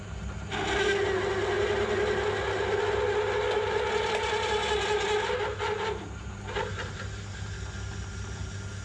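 Myford lathe running at its lowest speed with a steady motor hum, while a large blacksmith drill bit fed from the tailstock cuts into a steel bar. The cutting sound comes in about half a second in and holds for about five seconds, loading the lathe, then drops away, leaving the motor hum.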